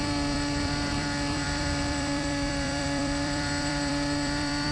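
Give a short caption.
RC flying wing's motor and propeller, heard through the onboard camera in flight: a steady whine at nearly constant throttle over wind rush.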